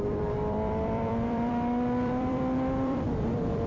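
Onboard sound of a sport motorcycle's engine and exhaust pulling hard through a gear, its pitch climbing steadily. About three seconds in, the revs drop sharply and the engine then runs on at a steady pitch, with wind and road rush underneath.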